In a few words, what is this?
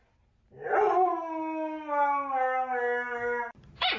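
dog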